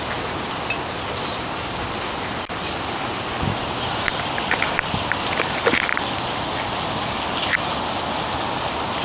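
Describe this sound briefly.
Steady hiss of rain.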